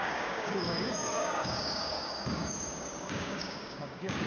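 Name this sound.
basketball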